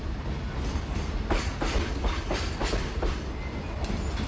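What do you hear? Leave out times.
Freight train's container wagons rolling steadily past, their wheels clicking rhythmically over the rail joints.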